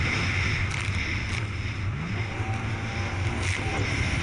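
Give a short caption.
Racing jet ski running at speed over choppy water: engine and jet wash buried in heavy wind and spray noise on the onboard microphone, with several sharp slaps as the hull hits waves.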